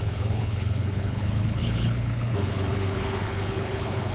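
Auto-rickshaw engine running steadily as the three-wheeler drives along, with road noise; its note drops slightly about two and a half seconds in.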